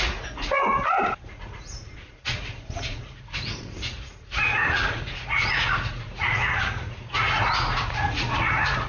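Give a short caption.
Puppies yapping and barking over and over in short, high-pitched calls.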